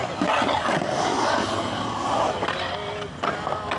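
Skateboard wheels rolling on a concrete bowl, with sharp clacks of the board: two in the first second and a few more near the end.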